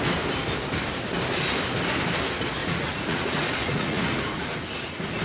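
Container freight train's loaded flatcars rolling past, the wheels clattering over the rail joints in a steady rumble, easing slightly near the end as the last wagons go by.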